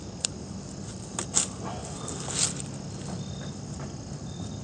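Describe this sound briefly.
Dry leaf litter rustling.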